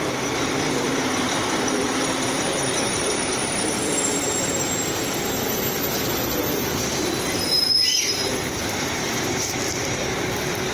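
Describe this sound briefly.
A train running along a station platform: a steady rumble of wheels on the rails.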